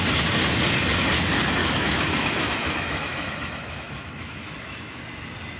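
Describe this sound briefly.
A slow-moving freight train's tank cars and autorack cars rolling past, their steel wheels running on the rails. The noise swells and eases as the cars go by.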